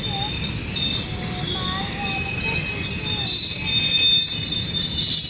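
Loaded open freight wagons rolling past: a steady rumble of wheels on the track with high-pitched wheel squeal over it, swelling louder about two-thirds of the way through and again near the end.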